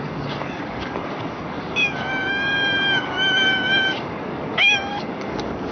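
Domestic cat meowing: two long, drawn-out meows back to back about one and a half seconds in, then a short, louder meow that slides up in pitch about four and a half seconds in, over wind noise.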